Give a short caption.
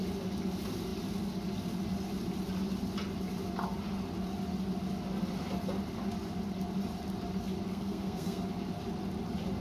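Steady drone of a commercial kitchen's gas wok range and its extraction.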